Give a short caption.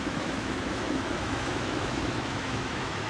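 Tram running along the track: a steady rushing noise of wheels on rail and running gear.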